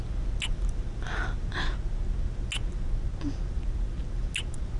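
Close-miked imitated cat purring, a steady low rumble, with three sharp kiss smacks about two seconds apart and soft breaths between them.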